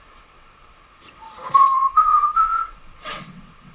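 A person whistling a short phrase of three or four notes that step upward, lasting about a second and a half, with a little breath noise around it.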